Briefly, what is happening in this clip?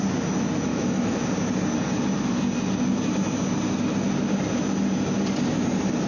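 Compact blown film extrusion plant running: a steady mechanical hum with a thin, constant high whine above it.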